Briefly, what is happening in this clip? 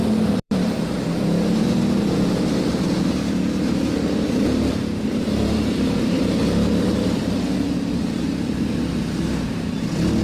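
Several 250cc ATV quad bike engines running together and being revved, the pitch rising and falling again and again as the quads pull away and ride around.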